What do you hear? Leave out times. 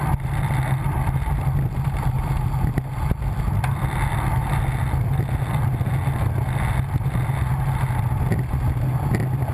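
Steady wind rush buffeting the microphone of a camera carried on a road bike descending at speed, a loud low rumble that never lets up.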